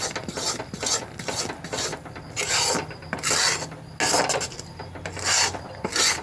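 A spatula scraping and stirring thick, sticky jaggery syrup around an aluminium pan in repeated irregular strokes. The syrup is cooked down to the thick stage for moa, past the point of drawing threads.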